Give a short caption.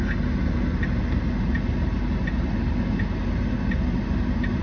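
Steady low rumble inside a Tesla car's cabin.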